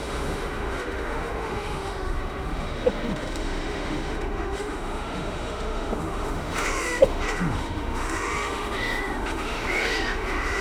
North Sunderland, UK - guillemot colony ...
Staple Island ... Farne Islands ... wall to wall nesting guillemots ... background noise from people ... boats ... planes ... cameras ... bird calls from kittiwakes ... oystercatchers ... razor bills ... initially a herring gull slips between the birds causing consternation ... warm sunny day ... parabolic reflector ...